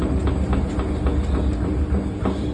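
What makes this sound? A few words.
washing machine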